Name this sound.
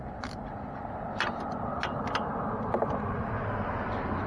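passing car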